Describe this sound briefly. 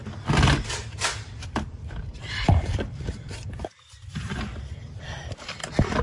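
Rustling, shuffling and scattered small knocks from a body-worn camera moving with its wearer.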